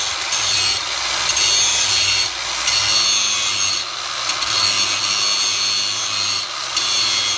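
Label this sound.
angle grinder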